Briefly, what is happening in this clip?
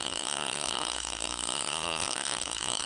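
Harbor Freight Titanium 140 MIG welder's arc crackling and sizzling steadily as a bead is laid.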